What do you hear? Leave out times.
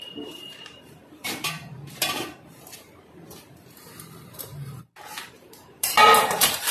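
A knife point scratching and tapping as it cuts butter paper around a metal cake tin, in sparse light clicks.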